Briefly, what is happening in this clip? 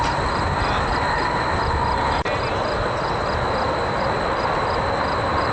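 Insects trilling steadily in the background under quiet outdoor ambience.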